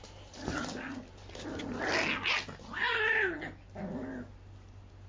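Six-week-old Tibetan terrier puppies giving short pitched play calls, bunched loudest about one and a half to three seconds in, then quieter.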